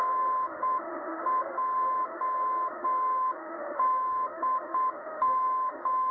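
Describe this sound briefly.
Morse code (CW) tone of about 1 kHz from a Tecsun H-501x shortwave receiver in upper-sideband mode, sending the letters NJDM over steady band hiss.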